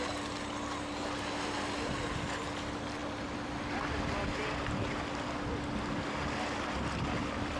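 A RIB's outboard motor running steadily with one constant hum as the boat sits on its trailer in the water, its propeller churning the water at the stern. Wind buffets the microphone. The sound gets a little louder about three and a half seconds in.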